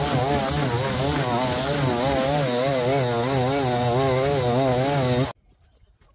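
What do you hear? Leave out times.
String trimmer running at high speed, cutting long grass, its pitch wavering as the line bites.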